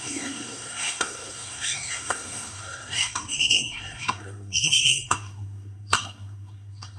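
Birds calling, with a few sliding chirps followed by two loud, high squawks about three and a half and four and a half seconds in, over a steady low hum. A spoon clicks several times against a plastic cup and bowl while butter is scooped out.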